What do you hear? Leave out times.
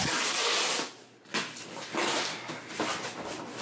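Cardboard shipping box being pulled and torn open by hand: irregular rustling, tearing and scraping of cardboard.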